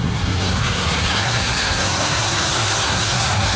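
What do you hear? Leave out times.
Boeing 787-9 Dreamliner's twin turbofan engines at takeoff power as the airliner accelerates down the runway past the listener.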